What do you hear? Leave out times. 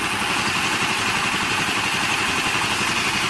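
8 HP Honda single-cylinder four-stroke engine running steadily under the load of belt-driven alternators, its gasoline cut off and hydrogen from HHO dry cells feeding the intake; the owner judges from its running that it is running too rich.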